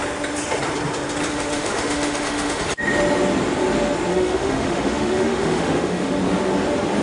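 Merseyrail third-rail electric multiple unit in an underground station: a steady electrical hum from a train standing at the platform, then, after an abrupt cut about two and a half seconds in, another unit pulling away with its traction motors whining and stepping up in pitch as it accelerates over a rumble of wheels on rail.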